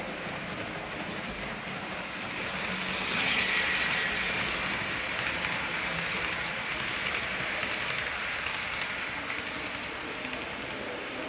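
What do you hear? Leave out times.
HO-gauge model train running on layout track: a steady rolling and running noise of the locomotive and coaches on the rails.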